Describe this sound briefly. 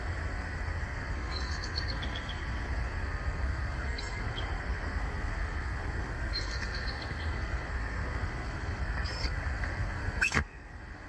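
Bald eagle calling.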